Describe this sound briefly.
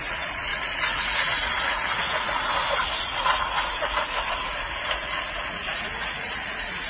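Model train running on its track out of view.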